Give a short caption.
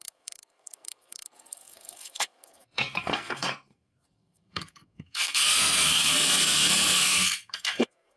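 A series of short scraping strokes of a blade carving out wood.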